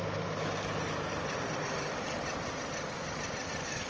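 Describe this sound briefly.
Road traffic: cars passing one after another, each swelling up and fading away over a steady low engine hum.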